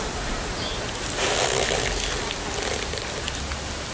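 A short burst of insect wing buzzing, about a second long, starting a little over a second in.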